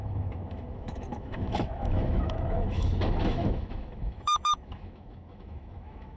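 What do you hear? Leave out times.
Dash-cam sound of cars on the road: engine and road noise with several sharp knocks and thuds, a short double beep.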